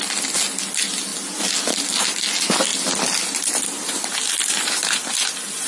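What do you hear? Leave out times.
Irregular scratching and rustling of a sofa's woven fabric cover as a cat grapples with a fur toy mouse on it, in short uneven scuffs.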